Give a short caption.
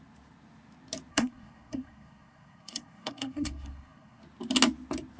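Lego-style plastic bricks being fitted and pressed together by hand: a string of sharp plastic clicks and light clatters at irregular intervals, some with a dull knock as the model is pressed against the table.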